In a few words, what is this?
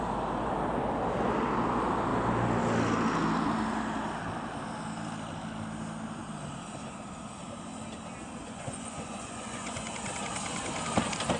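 steam train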